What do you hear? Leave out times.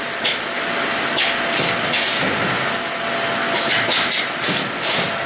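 Woodworking machinery running steadily with a faint whine, over which come frequent irregular knocks, clacks and scrapes of particleboard panels being slid along the machine table and handled.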